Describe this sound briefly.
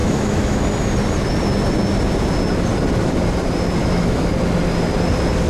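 BMW S1000R inline-four engine running under way, with steady wind noise on the microphone.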